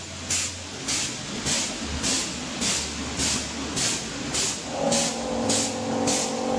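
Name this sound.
packaging machine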